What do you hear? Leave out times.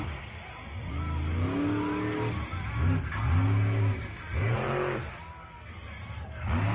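Stinger Unleashed monster truck's engine revving hard in a rapid series of bursts during a freestyle run.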